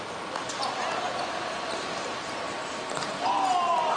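Football kicked on a hard outdoor pitch, a few sharp thuds over a steady hiss of background noise. Near the end, players start shouting as the shot goes in for a goal.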